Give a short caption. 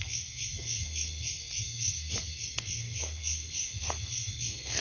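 Crickets in a forest chirping in a steady, evenly pulsing high-pitched chorus, with a few faint clicks scattered through it.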